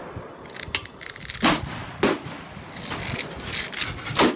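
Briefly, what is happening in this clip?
Four loud gunshots.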